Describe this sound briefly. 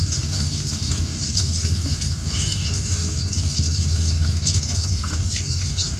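Water trickling steadily, with a few faint short kitten mews now and then.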